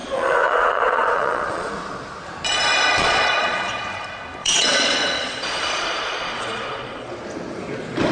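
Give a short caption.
A loaded barbell with bumper plates dropped onto a lifting platform again and again, about six crashes that each ring and die away slowly in a large, echoing hall.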